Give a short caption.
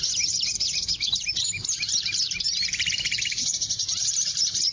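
Bird-lure (pikat) recording of many small songbirds chirping and trilling loudly without pause, a dense mixed chorus meant to draw in wild birds.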